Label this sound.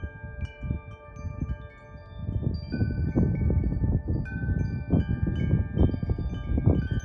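wind chime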